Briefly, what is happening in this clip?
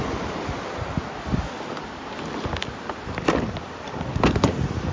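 Surf breaking on a beach, with wind buffeting the microphone.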